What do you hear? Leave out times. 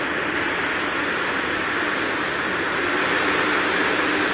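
Steady hum and hiss inside an R62A subway car standing in a tunnel, its air conditioning and onboard equipment running.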